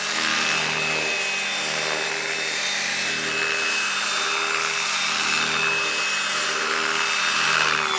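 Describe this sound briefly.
Electric RC helicopter (a stretched MSH Protos with a Scorpion motor) in 3D flight: rotor blade buzz with a steady high motor-and-gear whine.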